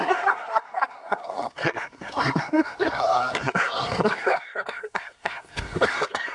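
A person coughing and choking over and over, with voiced cries between the coughs.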